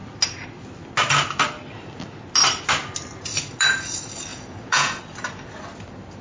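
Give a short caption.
Small spice bowls clinking as they are set down one after another on a stainless-steel plate: a string of irregular sharp clinks with a brief metallic ring.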